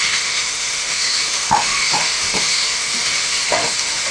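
Rösti of grated raw potato frying in plenty of hot oil in a pan: a steady sizzle, with a few brief clicks, the loudest a little under two seconds in.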